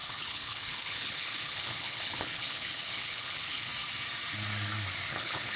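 Whole shrimp frying in hot oil in a stainless steel pot: a steady sizzle with a few scattered pops.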